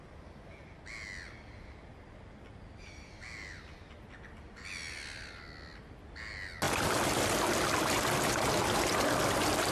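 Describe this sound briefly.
Birds calling, a string of short falling cries over a soft outdoor ambience.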